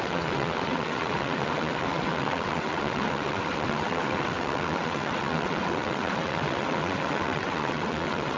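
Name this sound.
stream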